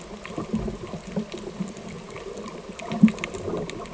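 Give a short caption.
Underwater sound picked up by a camera in a waterproof housing on a speargun: a steady muffled water hiss with faint crackling, broken by several dull knocks.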